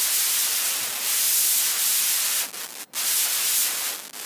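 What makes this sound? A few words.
rubbing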